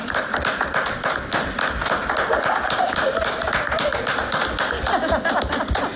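A small group of people applauding in a meeting room: many separate, irregularly spaced hand claps from several people.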